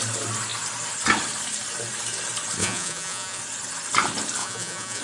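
Water running steadily from a tap or shower, an even hiss, with four brief louder sounds spaced about a second and a half apart.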